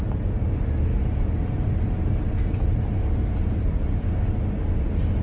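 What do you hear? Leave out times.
GE GEnx turbofan engines of a Boeing 787-10 running at takeoff thrust in the initial climb, heard inside the cabin: a steady deep rumble with steady hum tones and a faint high whine over it.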